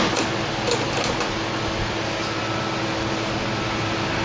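Steady hum of workshop ventilation, with several light clicks and taps in the first second and a half from hands working on the scooter's handlebar.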